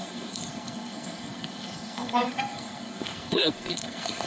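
A young child's short vocal sounds, little grunts and breaths of effort while hanging from the bars, a soft one about two seconds in and a louder one about three and a half seconds in, then a sharp tap near the end.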